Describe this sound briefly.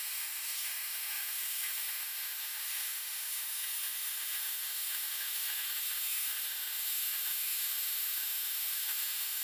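Plasma cutter torch cutting through three stacked plates: a steady loud hiss of the arc and air jet.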